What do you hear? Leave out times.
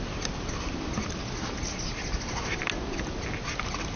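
Hummingbirds at a feeder.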